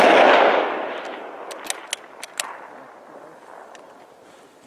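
Report of a long-range rifle shot rolling and echoing across the valley, fading away over about three seconds, with a few sharp ticks about two seconds in.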